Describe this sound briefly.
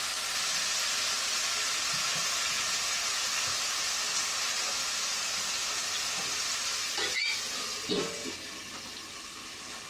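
Bitter melon frying in oil in a steel wok, sizzling steadily, while a metal spatula scrapes and taps against the pan.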